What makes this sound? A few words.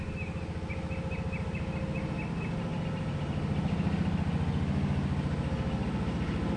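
air compressor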